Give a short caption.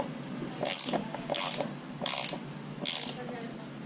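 Ratcheting torque wrench tightening the cleat bolts on a road bike shoe.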